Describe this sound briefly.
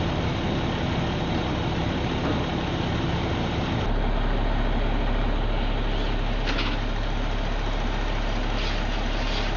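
Cummins ISX15 diesel engine in a Kenworth T800 dump truck idling steadily.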